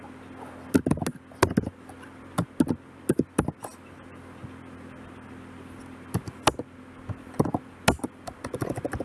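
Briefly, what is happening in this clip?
Typing on a computer keyboard: irregular keystrokes in short clusters with pauses between, over a steady low hum.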